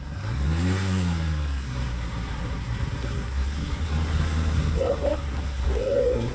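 Motorcycle engine revving as the bike pulls away, its pitch rising and falling about half a second in, then running steadily as it rides onto a gravel track. A couple of short vocal sounds from the rider come near the end.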